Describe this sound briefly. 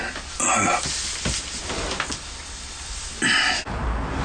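An elderly man coughing and clearing his throat in three rough bouts.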